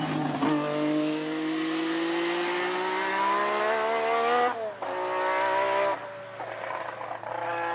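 A 1979 Renault RS10's 1.5-litre twin-turbo Gordini-Renault V6 accelerating hard. Its pitch climbs steadily, drops sharply at an upshift about four and a half seconds in, then rises again before the sound fades somewhat near the end.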